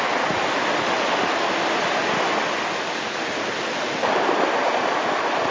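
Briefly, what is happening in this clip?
Fast-flowing muddy floodwater rushing steadily.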